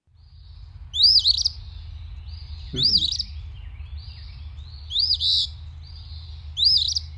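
Recording of an eastern phoebe singing: four short, high phrases that say its name, 'phoebe', spaced about two seconds apart, over a steady low background rumble.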